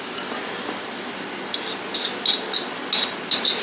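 Metal fork and spoon clinking in a glass bowl as butter is scraped off the spoon: a quick run of light, ringing clinks in the second half.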